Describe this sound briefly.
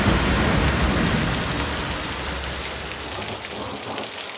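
A steady hiss of noise, like television static, that slowly fades away.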